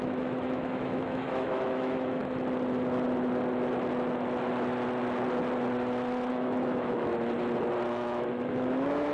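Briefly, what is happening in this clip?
Model aircraft's motor and propeller, recorded from on board, running steadily under power over a constant rush of air.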